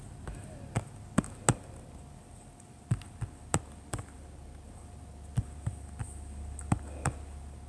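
About a dozen light taps on a tablet's touchscreen during drawing, short sharp clicks at uneven intervals, over a faint steady low hum.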